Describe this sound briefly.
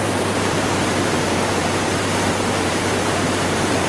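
Maria Cristina Falls: a loud, steady rush of falling and churning white water.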